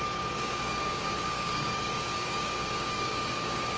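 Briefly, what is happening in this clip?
Steady whirring hum of a running motor with a constant high-pitched whine.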